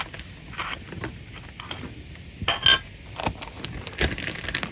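Handling of crystal rivoli stones, a plastic bead tray and small zip bags: scattered light clicks and clinks, one sharp click about three seconds in, and plastic bag crinkling near the end.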